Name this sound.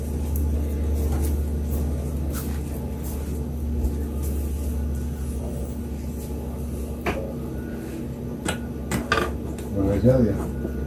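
speech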